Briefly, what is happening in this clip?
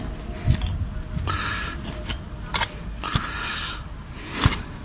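Metal hand trowel digging into stony garden soil: a string of irregular scraping, crunching strokes as the blade cuts and lifts out earth and grit.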